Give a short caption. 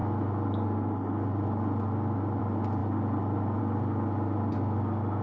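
Electric motor of a car-wiring training rig running, belt-driving the alternator with a steady electric hum and a few faint clicks.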